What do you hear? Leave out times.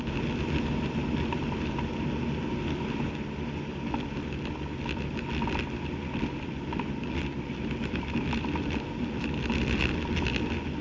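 Motorcycle engine running on the road, with wind noise over the microphone.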